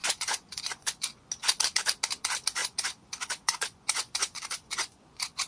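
Vegetable peeler scraping skin off a sweet potato in quick, uneven strokes, several a second.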